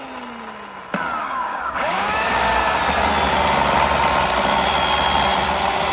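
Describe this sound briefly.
Bosch electric chainsaw cutting a pine log.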